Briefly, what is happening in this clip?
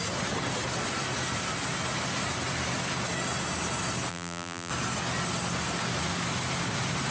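Sawmill band saw running steadily and cutting lengthwise through a log fed by hand, with a constant motor hum under the cutting noise.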